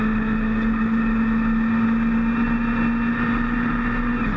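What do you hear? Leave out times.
Ford rally car's engine heard from inside the cockpit, running hard at high revs.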